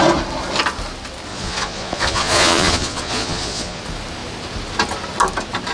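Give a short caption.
An old wooden outhouse being pulled apart by hand: a series of scraping, creaking bursts as boards and roof sheets are worked loose.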